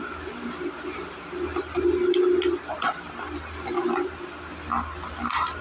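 Scissors working at the packing tape on a small cardboard box: scattered soft clicks and scrapes, with two sharper clicks near the end.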